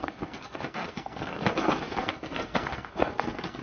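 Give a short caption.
Clear vinyl-mesh zippered project bags crinkling and rustling as they are flipped through by hand, an irregular run of short crackly rustles.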